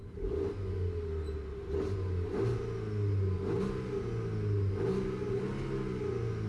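Volvo V90 T8's turbocharged and supercharged 2.0-litre four-cylinder petrol engine running while parked, revved up and dropping back several times in short blips.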